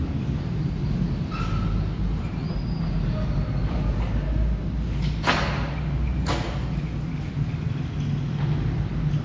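Steady low rumble of road traffic, with two short hisses about a second apart near the middle.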